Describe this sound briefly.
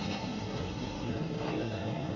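Steady low rumble in a workshop.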